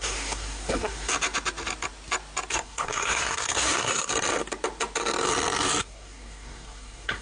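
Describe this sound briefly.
Electric jigsaw, clamped upside down in a bench vise, cutting a block of wood with a steady, even running noise.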